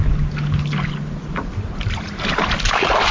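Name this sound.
boat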